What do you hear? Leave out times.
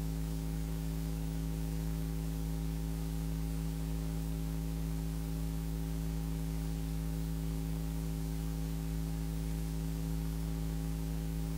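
Steady electrical mains hum from the sound system, a stack of several unchanging tones with the lowest ones strongest.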